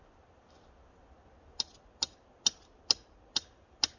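A hammer striking a tent stake being driven into frozen ground: six sharp ticks, about two a second, starting about one and a half seconds in.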